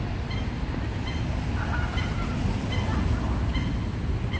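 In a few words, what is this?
gull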